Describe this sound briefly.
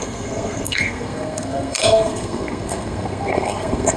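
A person eating fried noodles close to the microphone: wet chewing and mouth noises, with the spoon and fork clicking and scraping in the bowl.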